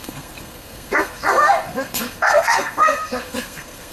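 Young German Shepherd, about six months old, barking in bursts of agitation at a decoy during protection training, starting about half a second in. A single sharp crack near the end.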